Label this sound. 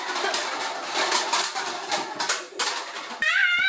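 plastic cups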